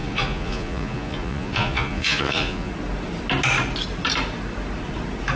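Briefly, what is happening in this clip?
Wooden clothes hangers clacking and sliding along a clothes rail as garments are pushed aside one after another, with irregular sharp clicks and some rustling of fabric.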